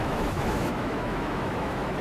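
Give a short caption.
Loud, harsh static-like noise, dense and steady with no clear tone or rhythm.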